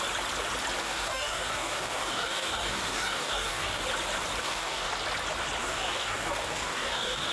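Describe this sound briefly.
Steady rush of water from a small waterfall and the rocky stream below it, splashing and trickling without pause.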